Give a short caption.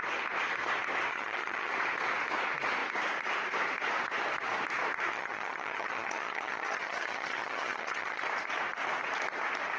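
Audience applauding.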